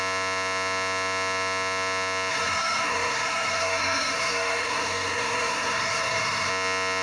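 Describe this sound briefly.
Electric hair clippers running continuously with a steady, unchanging buzz.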